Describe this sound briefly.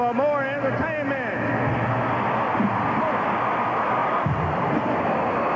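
A large stadium crowd in a domed arena cheering and clamouring, a dense steady roar of many voices.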